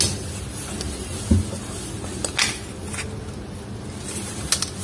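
A few light clicks and taps from handling a Samsung E1200Y keypad phone's circuit board, display and keypad membrane as they are fitted together by hand, with a soft knock about one and a half seconds in and a quick pair of clicks near the end.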